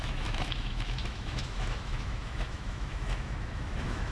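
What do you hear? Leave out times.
Wind buffeting the bare microphone of a handlebar-mounted GoPro HERO10 on a moving bicycle, a steady low rumble, with frequent irregular knocks and rattles running through it.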